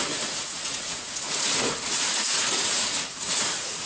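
Rustling and crinkling of plastic packaging and rummaging in a cardboard box as a plastic-bagged item is lifted out, in uneven bursts that grow louder in the second half.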